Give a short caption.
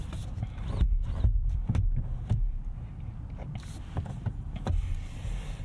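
Cabin sound of a 2022 Hyundai Tucson Hybrid starting to move slowly, heard from inside the car.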